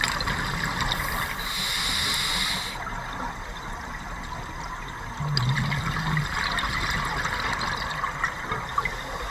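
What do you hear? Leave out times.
Open-circuit scuba regulator exhaust underwater.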